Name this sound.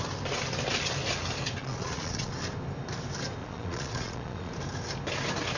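kitchen utensils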